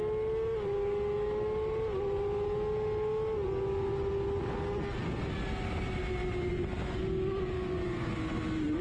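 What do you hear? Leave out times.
Race motorcycle engine at racing speed, heard from on board over wind rush: revs climbing through quick upshifts.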